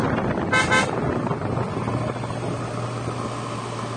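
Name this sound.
car horn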